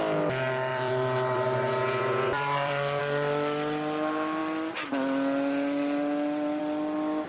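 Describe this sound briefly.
Porsche 996 GT3 RS and RSR race cars' 3.6-litre flat-six engines at full racing pitch.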